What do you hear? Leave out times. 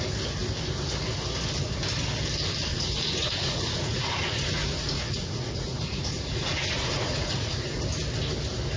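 Yuca-dough fritters (nuégados) frying in hot oil in a pan: a steady sizzle with scattered small crackles.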